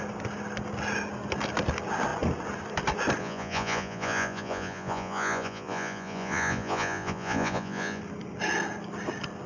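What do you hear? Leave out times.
Body-worn camera rubbing and knocking against the officer's uniform and gear as he moves, giving irregular thumps, scrapes and clatter.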